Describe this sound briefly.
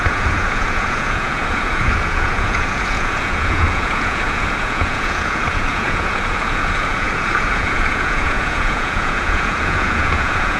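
Steady rush of river rapids around a whitewater kayak.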